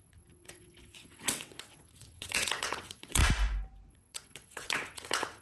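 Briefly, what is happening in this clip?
Plastic and foil wrappers of surprise candy eggs being snipped with scissors and torn open, crinkling in several bursts with quiet pauses between.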